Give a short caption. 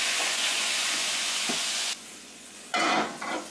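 Liquid poured from a bottle into a hot frying pan, hissing and sizzling loudly as it hits the hot pan to start a quick pan sauce.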